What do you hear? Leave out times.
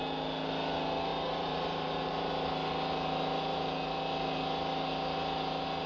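A loud, steady drone with several held tones over a dense hiss.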